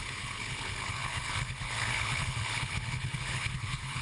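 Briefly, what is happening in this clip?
Modified 24 hp, 196cc Honda GX200 single-cylinder four-stroke kart engine heard onboard under hard driving, its revs climbing and falling several times as the kart accelerates out of corners and lifts off into the next. Heavy wind buffeting on the microphone runs underneath.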